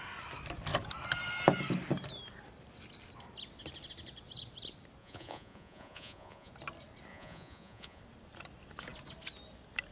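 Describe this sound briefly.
Clicks and knocks of a diecast front-loader garbage truck model being handled as its forks and arms are worked.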